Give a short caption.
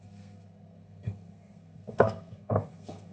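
A table knife cutting cold butter and vegetable fat into a bowl of flour: a handful of soft, separate knocks and clicks as the knife and pieces of fat meet the bowl, over a faint steady hum.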